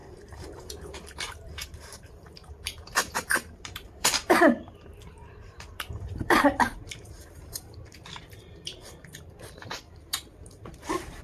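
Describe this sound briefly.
A person sucking snails out of their shells with sharp, wavering slurps.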